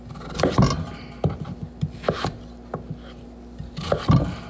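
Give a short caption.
Chef's knife chopping raw potato on a wooden cutting board.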